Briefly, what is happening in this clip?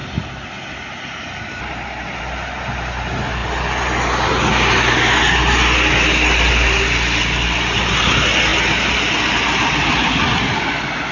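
Trucks and cars passing on a highway, each pass rising and fading away, the heavier trucks with a deep diesel rumble.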